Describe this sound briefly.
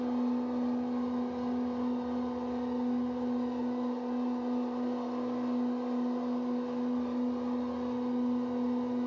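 Sustained droning room resonances: a strong steady low tone and a fainter higher one over a hazy wash, left after a spoken text has been re-recorded and played back into the room again and again until the speech has dissolved into the room's resonant frequencies.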